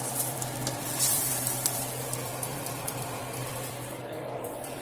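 Scrambled eggs sizzling and crackling in a frying pan, with a steady low hum underneath.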